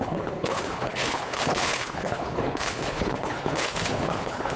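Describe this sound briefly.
Weco Impact 36-shot double-effect fireworks battery firing.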